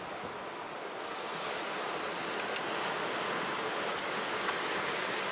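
Ocean surf rushing steadily, swelling a little after about a second.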